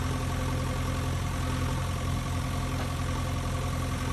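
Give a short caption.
Steady engine-like hum made of several even tones.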